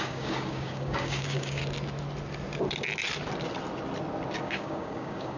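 Small knife cutting and peeling an onion: the papery skin crackles and tears in short scrapes, with a louder cluster of crackles about three seconds in.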